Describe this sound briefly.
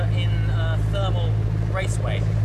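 A man talking over the steady low hum of an idling car engine.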